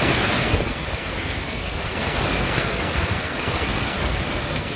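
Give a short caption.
Strong storm wind gusting through banana plants and trees, the leaves rushing and thrashing, with wind rumbling on the microphone. The gusts rise and fall.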